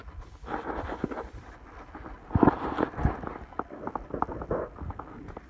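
A dog's food bowl is set down on a rug with handling rustle, then a few thumps and clatter about halfway through, followed by scattered light clicks as the dog noses into the bowl of food.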